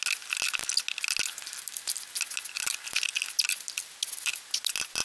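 Hand tools (a chisel and a thin pick) scraping and picking at hardened carbon-fibre resin to break it out of a stuck mould. The sound is a quick, irregular stream of sharp clicks, small cracks and scrapes.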